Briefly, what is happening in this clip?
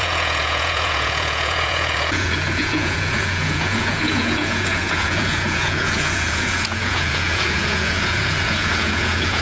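A tractor's diesel engine running steadily.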